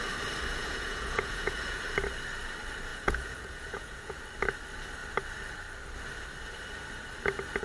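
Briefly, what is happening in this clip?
Muffled ride noise from a Honda NC750X parallel-twin motorcycle on a rough gravel lane: a low engine rumble under constant rattling and clicking as the bike and its camera mount jolt over the surface.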